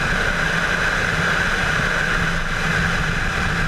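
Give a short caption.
Chevrolet Camaro 1LE driven hard on a road course: a steady, loud mix of engine, wind and tyre noise.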